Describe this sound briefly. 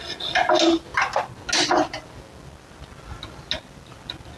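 Instant gas water heater's spark igniter clicking faintly a few times at irregular intervals as its magnetic water-flow sensor is pushed up by hand, a sign that the ignition works.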